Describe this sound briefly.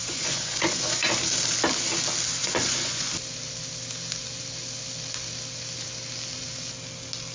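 Onions and garlic frying in olive oil in a stainless steel pan, a steady sizzle with a few sharp ticks.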